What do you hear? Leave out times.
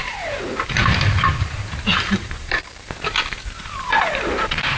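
Incoming artillery shells whistling down, each a falling whistle.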